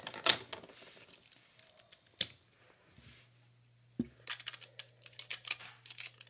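Plastic Lego bricks clicking and clattering as pieces are handled: a few separate clicks, then a quick run of clicks in the second half. A low steady hum comes in about halfway through.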